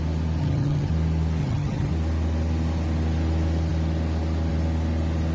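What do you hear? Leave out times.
Single-engine light aircraft's piston engine heard from inside the cockpit.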